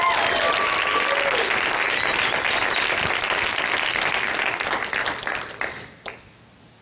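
Audience applauding, with a few voices over it near the start; the applause dies away about five and a half seconds in.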